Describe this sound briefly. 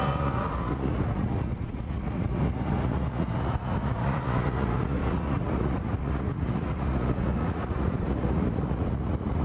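A 2003 Suzuki SV650S's 645 cc V-twin engine, heard from inside the rider's helmet with wind rush.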